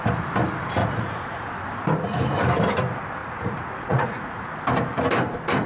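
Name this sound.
smoker grate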